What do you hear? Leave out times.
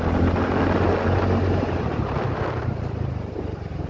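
TVS Ntorq 125 scooter's single-cylinder engine pulling hard under full throttle, its pitch rising, with wind rushing over the microphone.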